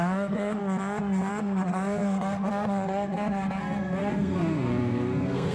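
Car engine revving hard and held at high revs, its pitch wavering up and down. It drops briefly about four and a half seconds in, then climbs again.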